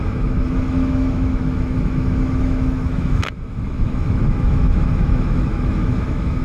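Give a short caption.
Yamaha WaveRunner jet ski engine running steadily at speed with a constant hum, over a rushing noise of water and air.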